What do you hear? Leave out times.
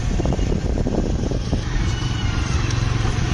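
A road vehicle on the move: a steady low engine hum under rough, gusting wind noise on the microphone.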